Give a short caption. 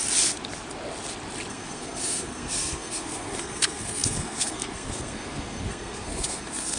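Cord rustling and scraping as it is handled and knotted around a tree trunk, over a steady low rumble. The rustles come in short, scattered bursts.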